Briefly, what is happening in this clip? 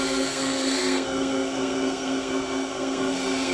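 Wood lathe running with a steady motor hum while a skew chisel cuts a V-groove into the spinning spindle. The cutting comes in several separate passes of high scraping and shaving noise over the hum.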